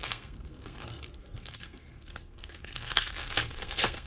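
Foil trading-card pack wrapper being torn open and crumpled in the hands: irregular crackling, busiest at the start and again around three seconds in.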